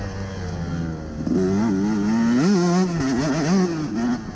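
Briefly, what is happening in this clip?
KTM 150 SX two-stroke single-cylinder engine being ridden hard, its pitch climbing as the throttle is held open.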